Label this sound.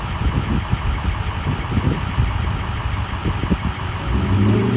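truck engine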